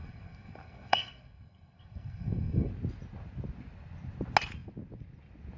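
Two sharp metallic pings of a baseball struck by a metal bat, about three and a half seconds apart. The first rings on briefly.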